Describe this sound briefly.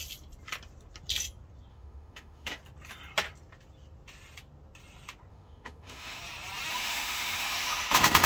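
Cordless impact driver driving in a fastener on a car's front spoiler.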